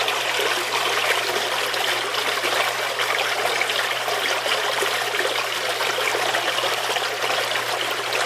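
Water splashing and churning steadily as jets from the nozzles of a closed-loop PVC manifold and a hose pour into a large aquarium, with a steady low hum underneath.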